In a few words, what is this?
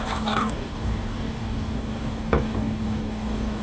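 pouring liquid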